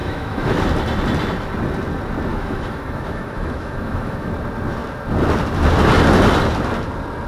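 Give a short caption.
Heuliez GX 327 city bus idling steadily.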